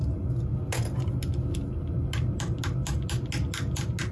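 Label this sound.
hand tool scraping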